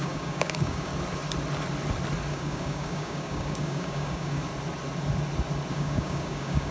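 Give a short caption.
Steady low mechanical hum.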